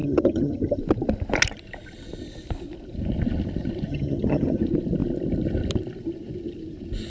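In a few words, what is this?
water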